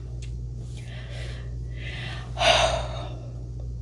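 A ceiling fan running with a steady low hum. A woman gives one short breathy exhale, like a sigh or a soft laugh, near three seconds in.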